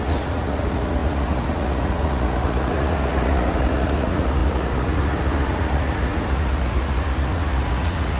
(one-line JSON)
{"title": "Flugplatz Pirna-Pratzschwitz, Söbrigener Weg, Pirna, Deutschland - flight day", "date": "2020-09-12 13:46:00", "description": "Glider pilots take off with the help of a cable winch and in between take off and land small aircraft", "latitude": "50.98", "longitude": "13.91", "altitude": "124", "timezone": "Europe/Berlin"}